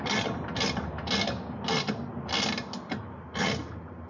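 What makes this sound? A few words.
ratchet wrench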